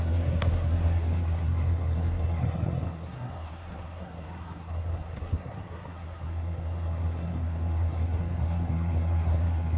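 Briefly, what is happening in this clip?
Corvette Z06's supercharged V8 idling steadily, a deep even burble.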